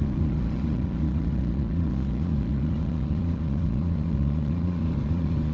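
Small motorboat's engine running steadily at cruising speed, an even low hum with no change in pitch.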